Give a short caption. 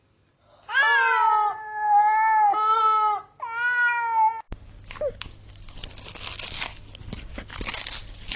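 Domestic cat meowing in a series of drawn-out calls that bend up and down in pitch, after a loud, steady, high squeal. Later comes a long spell of quick, crisp clicks.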